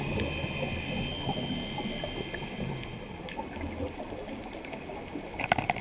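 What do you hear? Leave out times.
Muffled underwater bubbling of a scuba diver's exhaled breath from the regulator, heard through a camera's waterproof housing. It rises and falls in irregular bursts.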